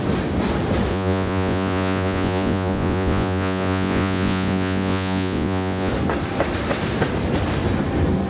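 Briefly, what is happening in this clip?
Mixed freight cars (lumber centerbeam flats, a boxcar, gondolas) passing close by at speed.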